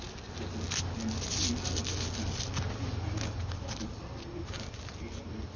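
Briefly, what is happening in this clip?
Fingers picking and tearing at a tough silken cocoon, heard as faint scratching and soft clicks.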